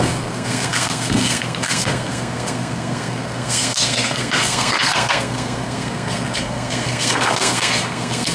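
Paper rustling and light handling knocks as notebook pages are turned over, in several short irregular bursts.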